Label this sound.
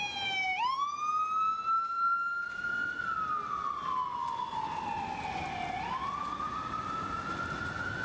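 siren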